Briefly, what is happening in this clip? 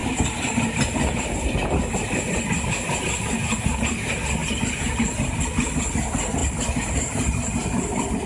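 Train running along the track, heard from the open end of a carriage above the coupling: a steady rumble and rattle of wheels on rail.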